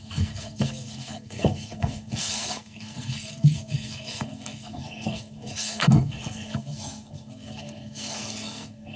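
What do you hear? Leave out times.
Cloth wiping a bathroom countertop and faucet in short rubbing strokes.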